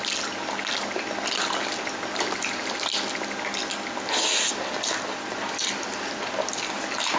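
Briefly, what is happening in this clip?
Close-up eating sounds of rice and fried fish eaten by hand.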